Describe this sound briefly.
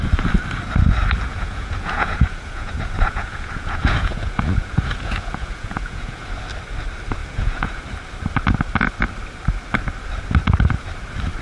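Shallow stream running over stones in a riffle, a steady rushing, with low rumbling buffets on the camera microphone and scattered sharp knocks.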